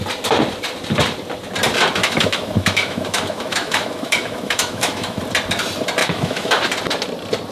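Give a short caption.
Scattered clinks and knocks of glass jars, metal lids and a stainless pot being handled, irregular and short.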